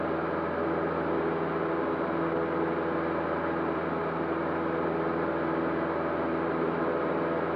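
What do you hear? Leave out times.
Cessna 152's four-cylinder Lycoming piston engine and propeller running at a steady setting, heard from inside the cockpit as an even drone.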